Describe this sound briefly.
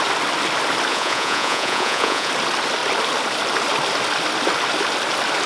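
Water rushing and splashing over rocks in a small stream cascade: a steady rush of water noise.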